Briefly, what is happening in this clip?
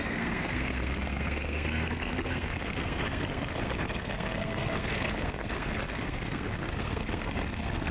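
Motorcycle engine under way on a cobbled mountain road, its pitch rising and falling slowly several times as the throttle is opened and closed through the bends, over a steady rush of road noise from the cobblestones.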